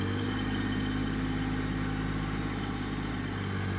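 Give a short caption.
Kubota L39 tractor-loader-backhoe's four-cylinder diesel engine running under load as the front bucket works dirt.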